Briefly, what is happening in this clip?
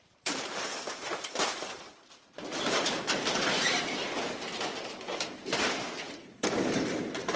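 Thin aluminium sheets of old caravan cladding being dragged off a trailer and dropped onto the ground, rattling, buckling and clattering in repeated bouts with short pauses between.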